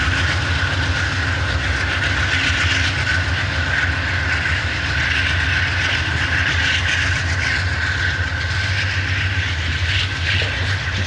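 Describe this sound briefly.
Amtrak Superliner bilevel passenger cars rolling past: steady wheel-on-rail rumble with clicking over rail joints and a steady high whine.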